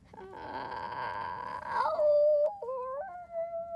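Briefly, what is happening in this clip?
Creature-like cries made with a voice.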